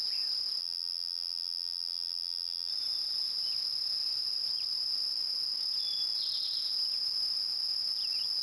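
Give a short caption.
A steady, high-pitched insect drone in summer woodland.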